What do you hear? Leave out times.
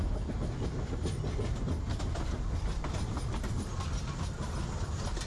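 Narrow-gauge steam train's wooden-bodied carriages rolling along the track: a steady rumble with wheels clicking over the rail joints.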